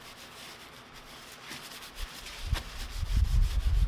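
Cleaning wipe scrubbed back and forth over an aluminium engine case cover, getting louder and heavier about halfway through.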